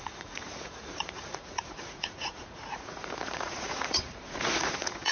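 Fork and knife cutting through a stack of syrup-soaked pancakes, with a few light clinks of metal against the dish and a sharper click about four seconds in, followed by soft wet rustling.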